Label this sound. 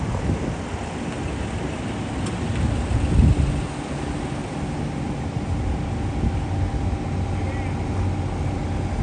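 vehicle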